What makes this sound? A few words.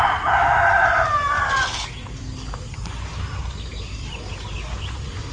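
rooster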